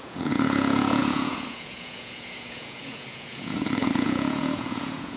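A man snoring: two long snores about three seconds apart, each lasting about a second and a half.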